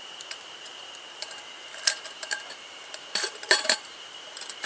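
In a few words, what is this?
metal pot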